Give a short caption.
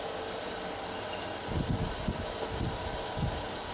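Wire-cut EDM machine running: a steady hiss of flushing dielectric liquid over a steady electrical hum.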